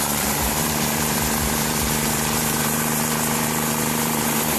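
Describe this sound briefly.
Carlton SP7015 stump grinder's engine running steadily as its spinning cutter wheel grinds into a tree stump.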